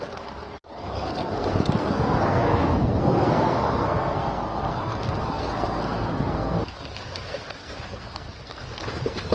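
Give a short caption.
Wind buffeting the microphone and water lapping against a rocky shoreline.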